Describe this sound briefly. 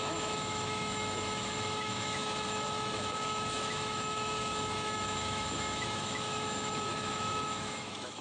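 In-motion checkweigher's belt conveyor and drive motors running steadily.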